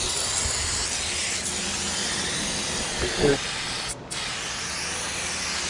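GAF Quick Spray adhesive hissing steadily from a hose-fed spray wand as it is sprayed onto plywood, cut off briefly once about four seconds in when the trigger is let go.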